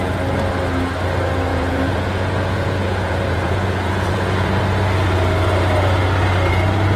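Hydraulic crawler excavator's diesel engine running with a steady low hum while the arm dumps a bucket of soil onto a pile and the machine swings around.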